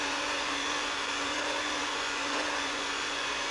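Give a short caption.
Electric hand mixer beating egg and hazelnut spread in a stainless steel bowl.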